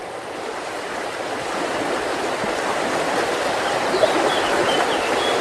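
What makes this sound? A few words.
water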